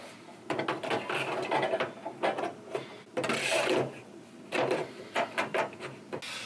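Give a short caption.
Metal channel modules being handled in a vintage analog mixing console's metal rack frame.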